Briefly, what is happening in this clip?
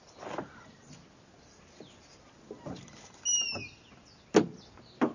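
Metal clunks and knocks from a safari 4x4's pop-up roof hatch and doors being handled.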